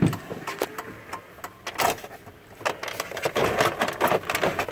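Keys jangling on their ring with scattered light clicks as the ignition key is turned in the steering column. There are irregular small clicks and rattles throughout, and no engine running.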